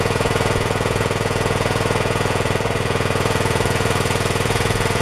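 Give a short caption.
Homemade minitractor's small engine running steadily.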